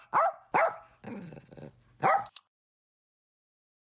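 A dog barking: three sharp barks in quick succession, a quieter, drawn-out lower call, then one more bark about two and a half seconds in.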